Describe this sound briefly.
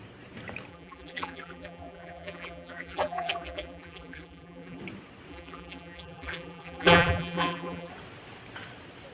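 Water dripping and splashing in a steel basin as hands peel and split wet mushroom stems, with small scattered clicks from the stems tearing.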